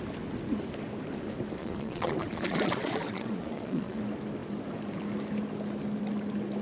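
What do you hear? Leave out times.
Wind buffeting the microphone and choppy lake water lapping against a fishing kayak.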